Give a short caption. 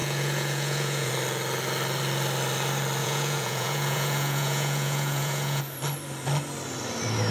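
International 1066 farm tractor's diesel engine running flat out under heavy load as it drags a pulling sled, with a high whine that climbs steadily in pitch.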